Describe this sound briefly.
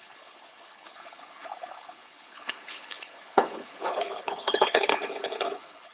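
Grain spirit poured from a bottle into a glass jar.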